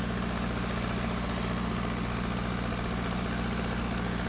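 Zetor tractor's freshly rebuilt diesel engine running steadily as the tractor drives along in sixth gear, a constant low drone.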